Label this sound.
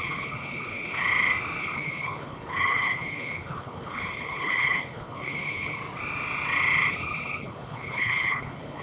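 frog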